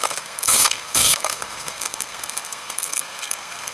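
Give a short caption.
Light clicks and metal taps as the storm door closer bracket is handled and marked against the door.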